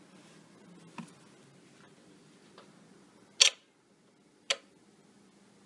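Clear plastic coin capsule clicking as it is handled and set down on a wooden table: a light click, then two sharp clicks about a second apart, the first the loudest.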